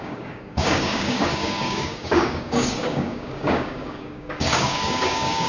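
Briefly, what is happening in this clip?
Four-lane Nespresso capsule filling and sealing machine running: pneumatic cylinders hissing and metal tooling clacking.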